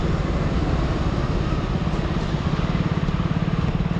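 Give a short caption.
Motorcycle engine running steadily while riding.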